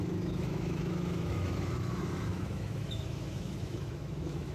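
An engine running with a steady low hum, strongest in the first second and a half and then easing off slightly.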